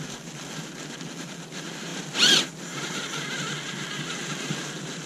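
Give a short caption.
Electric RC rock crawler running on a 3S battery, its motor and gears whining steadily as the tyres churn through snow.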